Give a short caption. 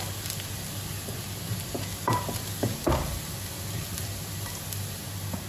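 Minced garlic sizzling in hot oil in a nonstick wok, stirred with a wooden spatula that scrapes the pan and knocks against it a few times.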